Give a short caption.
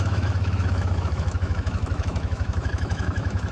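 Side-by-side utility vehicle's engine running at a low, steady speed.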